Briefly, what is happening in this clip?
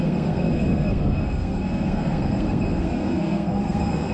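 Steady rumble and hum of a moving vehicle.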